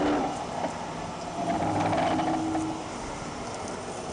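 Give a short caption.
SKD-914 pipe cutoff and beveling machine running around a large steel pipe, its rotating ring carrying the tool posts as they cut.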